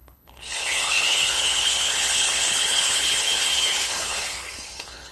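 A small electric rotary power tool spins up about half a second in and runs steadily with a high whine for about four seconds, then trails off near the end. It is clearing splinters out of the tube so the cable can pass.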